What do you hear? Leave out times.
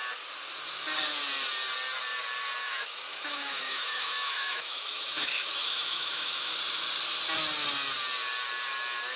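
A few sharp knocks of metal being handled.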